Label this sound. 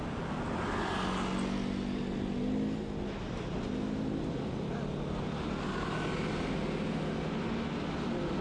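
road noise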